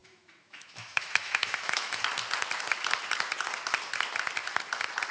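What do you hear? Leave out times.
Audience applauding.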